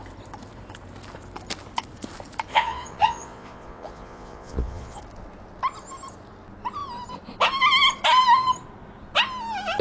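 A puppy barking in short, high yips and whines, a few at first and then a quick run of them in the second half.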